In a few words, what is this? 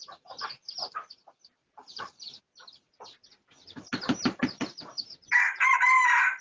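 rooster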